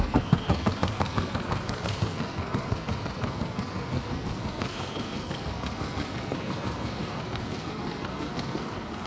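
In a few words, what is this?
horse hooves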